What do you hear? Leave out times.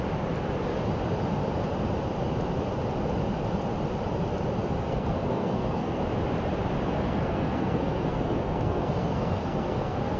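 Ocean surf breaking on a sandy beach: a loud, steady roar of waves with no single crash standing out.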